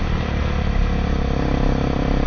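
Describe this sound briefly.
Enduro dirt bike's engine running under way, its pitch climbing and falling several times as the throttle opens and closes.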